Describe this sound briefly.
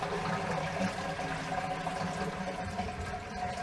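Toilet flush.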